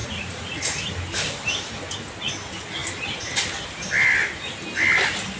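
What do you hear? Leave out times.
Birds chirping, with a few sharp clicks.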